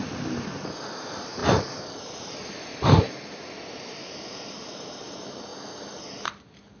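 Butane torch flame hissing steadily as it melts a plastic toy, with two dull thumps about one and a half and two and a half seconds in. The hiss cuts off suddenly with a click near the end as the torch is shut off.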